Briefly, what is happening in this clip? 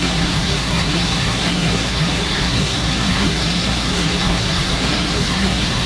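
P-51 Mustang's liquid-cooled V-12 engine droning steadily in flight, heard from inside the rear cockpit.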